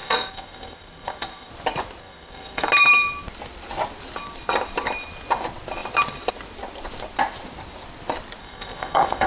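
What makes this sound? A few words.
hand tools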